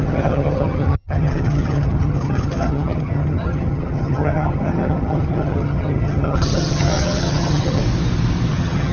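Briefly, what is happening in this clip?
Airport apron shuttle bus running with a steady low engine rumble and passengers' chatter.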